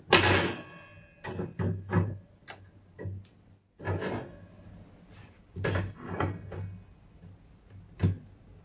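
Powder-coated metal wire dish rack parts knocking and clanking together as the second tier is fitted onto the side frames. The loudest clank comes about a third of a second in and rings briefly, followed by scattered lighter knocks and rattles.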